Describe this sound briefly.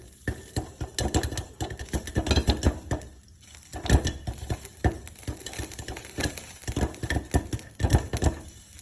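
Popcorn kernels popping in a lidded pot.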